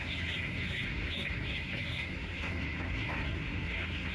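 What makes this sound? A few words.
chicken flock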